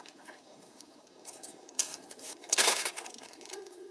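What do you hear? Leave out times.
Irregular metallic clanks and rattles from a steel sheep-handling chute and its sorting gates as ewes are moved through it.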